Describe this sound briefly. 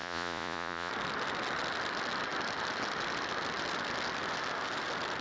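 Onboard sound from an electric Multiplex Panda Sport RC plane in flight.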